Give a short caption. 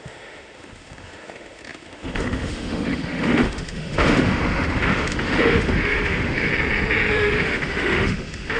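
Mountain bike riding fast down a gravel and dirt trail: tyre noise and frame rattle mixed with wind rushing over the camera microphone.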